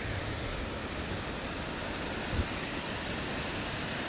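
Steady rush of water pouring over a low river weir, with one soft knock about two and a half seconds in.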